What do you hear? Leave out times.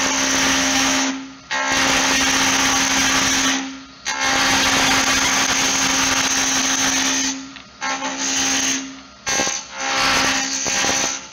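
Roughing gouge cutting a spinning wooden spindle on a lathe.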